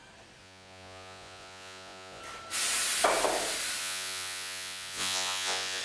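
Compressed air hissing from the valves of a Baltrol pneumatic can-case lifter as its hand control is worked: a faint whistle first, then a sudden loud rush of air about two and a half seconds in with a knock just after, and a second surge of hiss near the end.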